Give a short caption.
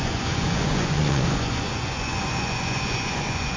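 Onboard audio from a HobbyZone Super Cub RC plane: wind noise and the electric motor and propeller whining steadily in flight.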